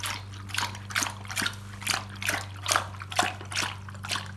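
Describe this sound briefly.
A dog licking.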